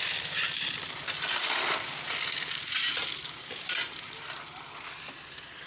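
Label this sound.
carving tool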